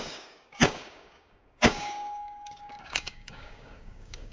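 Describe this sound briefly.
Grand Power X-Caliber 9mm pistol fired in fast strings of shots, about twenty in all.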